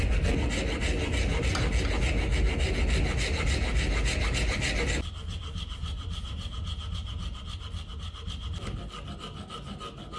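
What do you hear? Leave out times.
Tools working wood, likely on the new wooden hammer handle.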